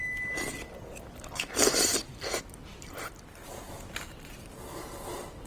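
Eating sounds: biting and chewing, with a crusty bread roll torn apart by hand, loudest a little after one and a half seconds in, and light scrapes against the bowl. A short steady high beep sounds near the start.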